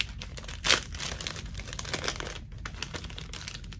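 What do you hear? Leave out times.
Small plastic packaging bag crinkling and rustling as it is handled and opened by hand.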